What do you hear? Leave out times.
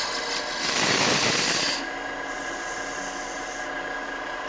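Wood lathe running with a steady hum while a handheld turning tool cuts a spinning wooden rolling-pin blank with a continuous rasping scrape.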